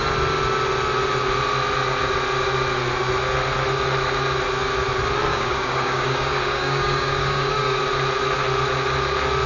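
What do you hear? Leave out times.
A drone's electric motors and propellers whining steadily, the pitch drifting slightly up and down as the craft manoeuvres.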